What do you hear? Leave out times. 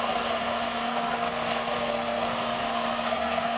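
Crawler tractor's diesel engine running steadily under load as it pulls a drainage plow through the soil: a continuous drone whose pitch wavers slightly a few times.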